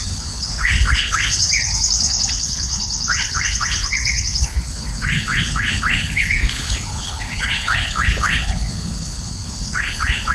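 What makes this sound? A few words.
bird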